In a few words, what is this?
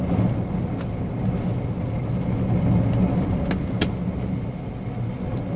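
wind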